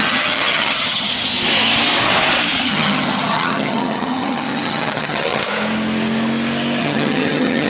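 Audi Quattro A2 Group B rally car's turbocharged inline five-cylinder engine accelerating hard past and away. Its pitch climbs repeatedly through the gears, with a gear change about two and a half seconds in and another, with a few sharp pops, about five seconds in.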